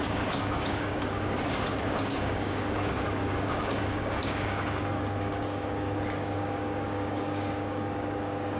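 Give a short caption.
Interior of a Ganz diesel multiple unit rolling slowly through a station.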